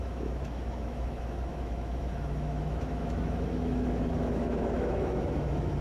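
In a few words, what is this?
engine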